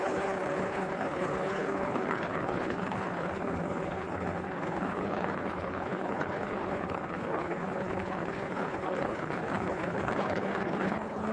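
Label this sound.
drone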